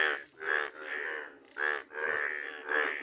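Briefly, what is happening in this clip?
Chorus of male Indian bullfrogs in yellow breeding colour calling to attract mates.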